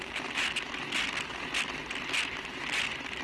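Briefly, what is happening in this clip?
Racing bicycle ridden at speed, heard through its rear-facing Cycliq camera.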